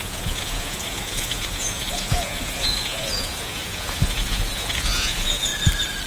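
Cooking oil sizzling and crackling in a pan over the cooking fire, frying food, with a few soft knocks.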